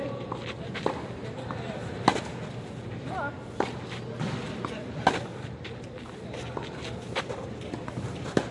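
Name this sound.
tennis ball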